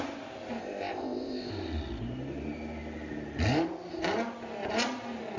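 Nissan GT-R R35 NISMO's twin-turbo 3.8-litre V6 blipped through an Armytrix aftermarket exhaust. One sharp rev near the start falls back to a steady idle, then a quick series of four rev blips comes in the second half, each rising sharply and dropping back.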